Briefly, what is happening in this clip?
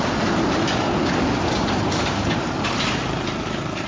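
Heavy fuel tanker truck passing close by on the road.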